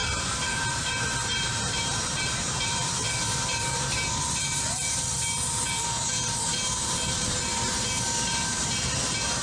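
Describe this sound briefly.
Nickel Plate Road 765, a 2-8-4 Berkshire steam locomotive, approaching slowly with a steady hiss of steam and its bell ringing at an even beat.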